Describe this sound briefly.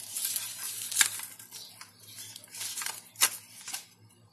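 Handling noise from a computer power supply's sheet-metal case and cooling fan: irregular scrapes, clicks and rustles as fingers work at the fan, with a steady low hum underneath.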